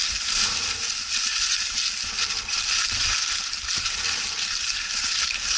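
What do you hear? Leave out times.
Mountain bike tyres rolling through a thick layer of dry fallen leaves: a continuous crackling crunch, with a low rumble underneath and a few knocks along the way.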